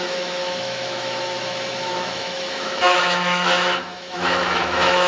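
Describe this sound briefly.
Desktop CNC router's spindle motor running steadily while a 30-degree V-bit mills beech wood, with a steady whine under a rasping cutting noise.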